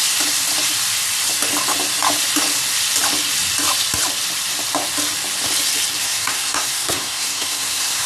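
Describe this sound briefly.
Chopped onion and tomato sizzling in oil in an aluminium kadai, with a metal spatula scraping and knocking against the pan at irregular intervals as they are stirred.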